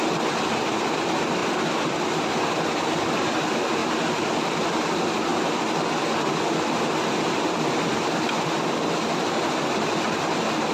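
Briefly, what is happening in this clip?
Shallow rocky mountain stream rushing over stones, a steady, even rush of water.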